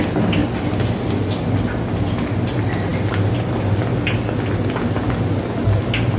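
Murukku dough spirals deep-frying in hot oil: steady sizzling and bubbling with scattered small pops and crackles, the dough still cooking.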